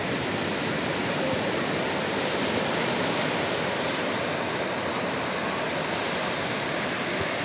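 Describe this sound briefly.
Surf on a sandy beach: small waves breaking and washing up the shore in a steady rush.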